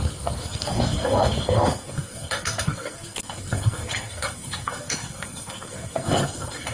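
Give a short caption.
Rottweiler licking and smacking food off a spoon, irregular wet tongue clicks, with a spoon tapping against the bowl.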